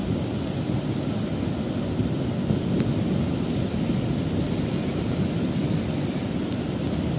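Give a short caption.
Floodwater rushing over a reservoir spillway crest: a loud, steady rush of water that does not let up.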